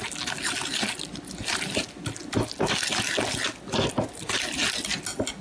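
Wire whisk beating thick pancake batter in a ceramic bowl: irregular wet squelches and quick clicks as the whisk slaps through the batter and strikes the bowl. The sound stops at the end.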